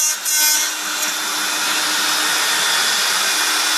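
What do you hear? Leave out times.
CNC router spindle with a small end mill cutting 3 mm acrylic sheet: a steady high whine over a hiss.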